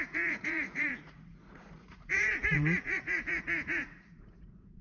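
Duck call blown in runs of quick, even quacks, about six a second, with short pauses between the runs: a hail or greeting call to bring circling mallards in to land.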